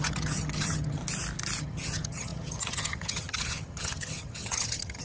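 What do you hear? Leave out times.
Aerosol spray-paint can hissing as paint is sprayed, in a run of short, uneven spurts.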